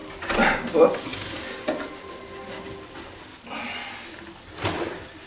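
Wooden cabinet drawer on metal drawer slides being handled and pulled open: a few light knocks and rubs, with a short slide about three and a half seconds in.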